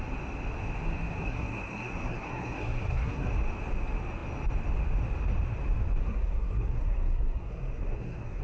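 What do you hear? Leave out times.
Odakyu electric commuter train idling at a platform with a steady high-pitched hum.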